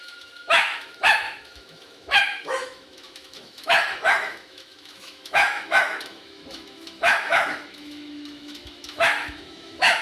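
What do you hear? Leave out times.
Small dachshund–schnauzer mix dog barking again and again in short sharp barks, often in pairs, at dogs on the television. A film soundtrack plays faintly underneath.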